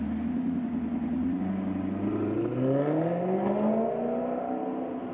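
Maserati GranTurismo V8 pulling away: a low rumble at first, then the engine note climbs steadily in pitch for about two seconds as it accelerates, holds near its highest and eases off toward the end.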